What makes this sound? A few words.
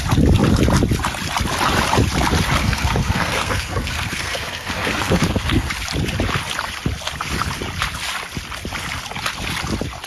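wind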